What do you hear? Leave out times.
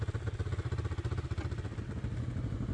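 Motorcycle engine running under way, its pitch rising and falling several times as the throttle is opened and closed.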